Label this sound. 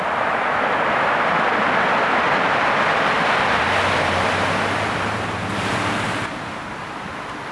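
ocean waves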